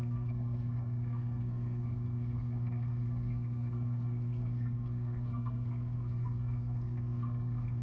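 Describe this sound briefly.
Aquarium filter pump humming steadily, heard underwater inside the fish tank, with a faint irregular crackle of water over the hum.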